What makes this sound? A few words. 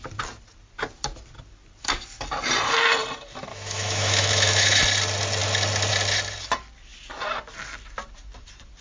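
sandpaper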